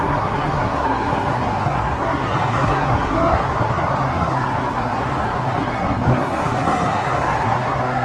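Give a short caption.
Union Pacific mixed freight cars rolling past, their wheels clicking over the rails.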